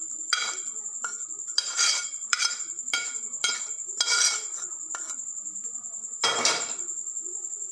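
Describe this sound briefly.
Metal spoon clinking, knocking and scraping against a kadai and a stainless-steel bowl while food is served out.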